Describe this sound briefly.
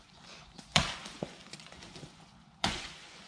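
Axe chopping into wood while limbing branches off a felled tree.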